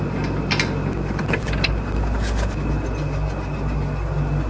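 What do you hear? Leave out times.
Scattered light metallic clicks and clinks as bolts and hands work at the joint between a steel lathe bed and its leg stand, over a steady low hum.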